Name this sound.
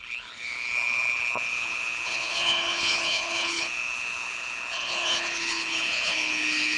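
rotary tool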